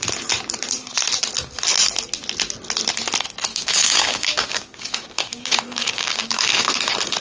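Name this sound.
foil wrapper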